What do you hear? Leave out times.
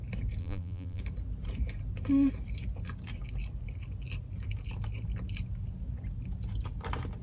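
Close mouth sounds of someone chewing cheese-covered fries, with many small soft clicks over a low steady hum.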